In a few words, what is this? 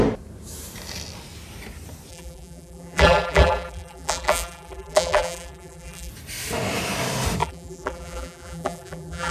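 plastic packaging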